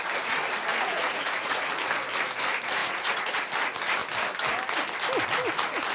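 Small audience applauding steadily, with a few brief voices calling out near the end.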